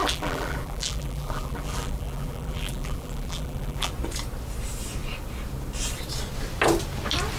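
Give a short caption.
A person biting and chewing a piece of fried chicken close to the microphone.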